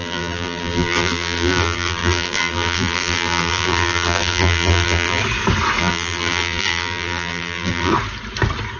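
Chicken thigh pieces sizzling in stir-fry oil in an Instant Pot's inner pot on sauté, browning, while being stirred with a utensil that knocks sharply against the pot a few times.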